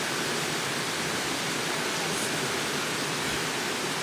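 Steady rushing of stream water, an even hiss-like wash with no breaks.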